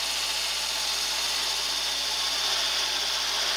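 Parting tool taking a light, thin cut in spalted wood turning on a lathe: a steady hiss of shaving as chips fly off, over the low hum of the running lathe.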